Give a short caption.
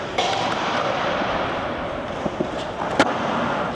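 Skateboard wheels rolling on a smooth concrete floor, broken by repeated sharp pops and board-landing slaps as the skater does nose manual nollie flips over and over.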